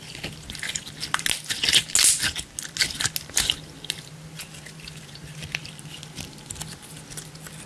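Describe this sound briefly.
Clear slime being stretched and worked by hand, making sticky crackles and small pops.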